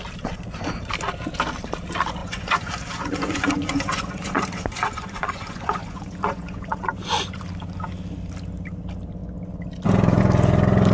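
Water dripping and splashing, with many small clicks and trickles, as a wet fishing net is pulled by hand over the side of an outrigger boat. About nine and a half seconds in, a boat engine cuts in suddenly and runs loud and steady.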